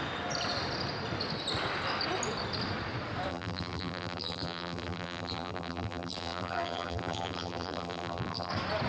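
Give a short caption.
Basketball bouncing on a hardwood gym court during a game, with sharp knocks scattered through and indistinct voices of players in a large hall.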